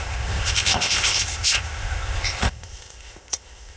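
Scattered knocks and clicks over a steady low rumble, which cuts off abruptly a little over two seconds in, leaving a quieter stretch with two or three sharp clicks.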